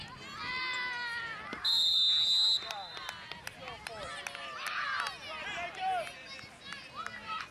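A referee's whistle blows one long, shrill blast about one and a half seconds in, stopping play, amid shouting and cheering from spectators and children.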